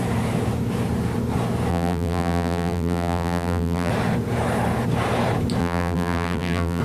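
A knife sawing back and forth through a block of compressed cotton candy: soft rasping strokes about twice a second, over a steady low hum.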